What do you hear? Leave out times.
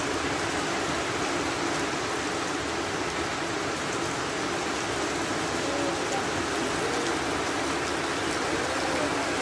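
Heavy monsoon downpour: a steady, dense rush of rain.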